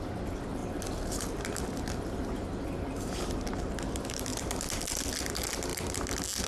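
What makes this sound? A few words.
snack wrapper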